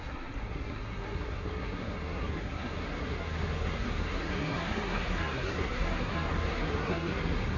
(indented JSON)
{
  "title": "Zhongyuan bridge, Jungli City - Traffic Noise",
  "date": "2013-09-16 14:24:00",
  "description": "Traffic Noise, Factory noise, Train traveling through, Sony PCM D50+ Soundman OKM II",
  "latitude": "24.96",
  "longitude": "121.23",
  "altitude": "138",
  "timezone": "Asia/Taipei"
}